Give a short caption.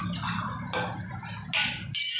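A wooden spatula knocking and scraping now and then against a clay cooking pot of frying onions.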